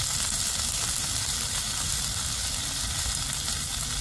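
Birria taco frying on a hot flat-top griddle: a steady sizzle with faint crackling pops.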